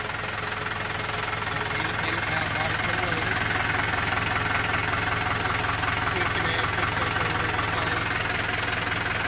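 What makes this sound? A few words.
tractor engine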